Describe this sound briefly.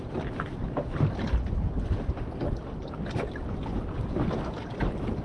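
Wind buffeting the microphone and sea water slapping against the hull of a small fishing boat rocking in a heavy swell, with scattered light knocks.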